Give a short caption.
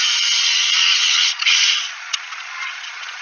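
Benchtop drill press driving a 1½-inch (3.8 cm) hole saw through a wooden block: two stretches of steady, high-pitched cutting noise.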